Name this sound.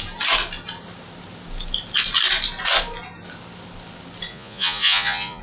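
card pack wrapper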